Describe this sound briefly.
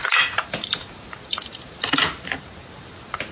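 Small plastic toy food pieces and a plastic bento box clicking and rattling as they are handled, in several short bursts with pauses between.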